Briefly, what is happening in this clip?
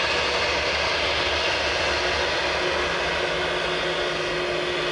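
IAE V2500 jet engines of an Airbus A320 running with a steady jet roar and a held whine.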